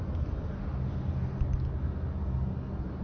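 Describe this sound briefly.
Steady low hum and rumble of background room tone in a large hall, with a couple of faint clicks.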